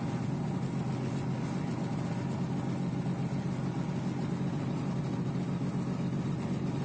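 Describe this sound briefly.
Himax ultralight's two-stroke engine running at a steady idle around 1,400 rpm.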